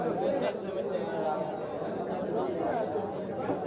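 The din of many men studying Torah aloud at once in a yeshiva study hall (beit midrash): a steady, dense babble of overlapping voices debating in pairs, no single voice standing out, in a large room.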